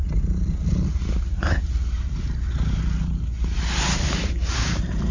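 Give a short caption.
Domestic cat purring steadily as it is stroked: a continuous low rumble, with a few short rustles of handling.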